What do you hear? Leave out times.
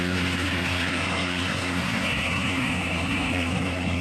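Massey Ferguson WR9980 self-propelled windrower running steadily as it cuts a standing crop, a continuous engine drone.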